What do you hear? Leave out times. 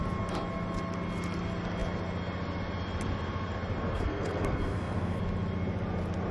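A truck-mounted boom crane's diesel engine running steadily, a constant low hum with held tones. A few sharp knocks come through it, from old asphalt shingles being pried off the roof.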